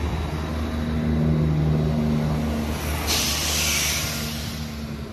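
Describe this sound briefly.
Diesel multiple-unit train running past at close range.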